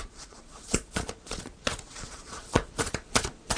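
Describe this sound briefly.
A tarot deck being shuffled by hand.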